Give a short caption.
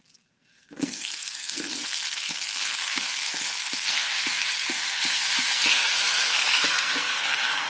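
A kitchen knife slicing onion on a wooden chopping board: dense scraping and cutting.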